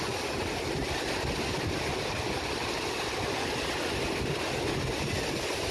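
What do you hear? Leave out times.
Steady wash of sea surf on a beach, with wind buffeting the microphone in low gusts.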